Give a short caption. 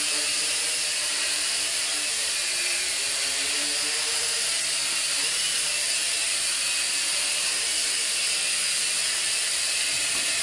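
J Perkins Twister toy quadcopter's four small electric motors and propellers whining in flight, the pitch wavering up and down as the throttle changes.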